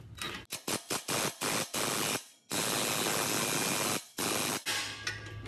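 Ryobi cordless impact wrench hammering on a rusted exhaust flex-pipe flange bolt: several short bursts, then one longer run of about a second and a half, then another short burst.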